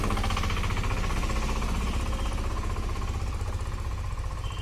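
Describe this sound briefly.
A motor vehicle's engine running close by with a rapid knocking clatter.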